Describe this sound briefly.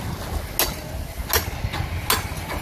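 Hand float scraping across fresh cement render.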